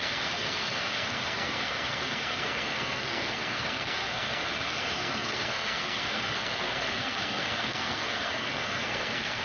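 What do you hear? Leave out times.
Small waterfall spilling over rock ledges into a pool: a steady, even rush of falling water.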